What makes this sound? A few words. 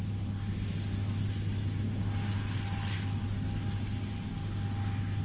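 combine harvester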